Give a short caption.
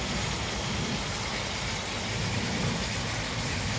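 Steady splashing of water falling from a koi pond's filter outlet into the pond.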